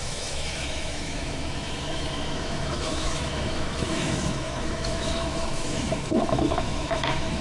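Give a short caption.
A gloved hand scrubs shampoo into wet hair in short rubbing strokes.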